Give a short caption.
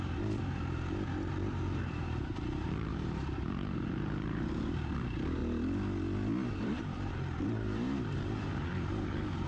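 Off-road motorcycle engine running under way, its pitch rising and falling again and again as the throttle is opened and closed.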